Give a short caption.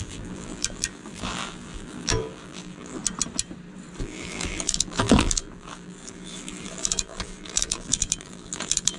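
Ratchet wrench clicking in short quick runs, with metal clinks, as it works the bolts on a 2003 Dodge pickup's alternator during an alternator replacement.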